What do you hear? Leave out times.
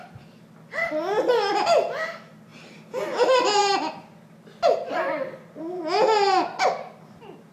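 Baby laughing in about five short bursts, with brief quiet gaps between them.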